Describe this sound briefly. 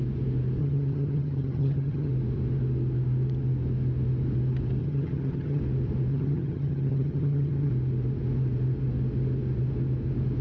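ATR turboprop's engine and six-bladed propeller heard inside the cabin beside the propeller: a loud, steady drone with a strong low hum as the plane moves on the ground.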